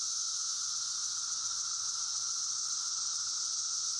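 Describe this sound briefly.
Dense chorus of Brood XIII seventeen-year periodical cicadas: a loud, steady high-pitched drone.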